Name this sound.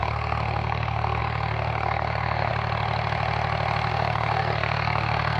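engine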